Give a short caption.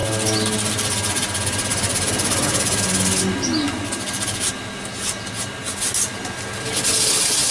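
Abrasive paper rubbed by hand along a wooden hammer handle, a faint scratchy hiss.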